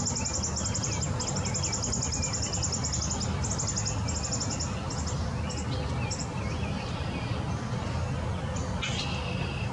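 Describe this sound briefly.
Backyard songbirds calling.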